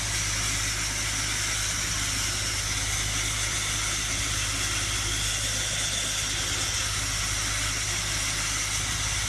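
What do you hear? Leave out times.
Sandblasting nozzle blasting abrasive against a car door's sheet metal, stripping the paint to bare metal: a loud, steady hiss that does not let up, over a low, steady engine hum.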